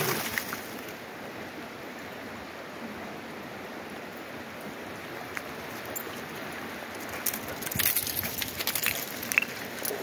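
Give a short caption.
Steady rush of a creek, with dogs running about on the gravel and ice.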